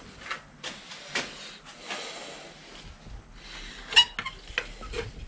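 Metal clicks and knocks as a bicycle's drive-side crank and chainring are handled and fitted onto a newly installed bottom bracket spindle, with a short scraping stretch about two seconds in and a sharp clink, the loudest sound, about halfway through.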